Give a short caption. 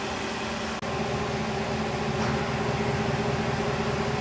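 Ford F-350 Super Duty dually's engine idling steadily.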